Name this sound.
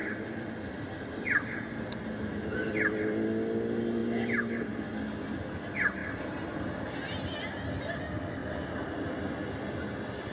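chirp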